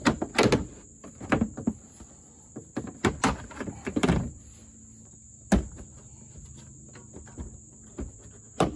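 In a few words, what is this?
ATV seat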